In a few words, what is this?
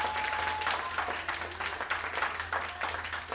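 applause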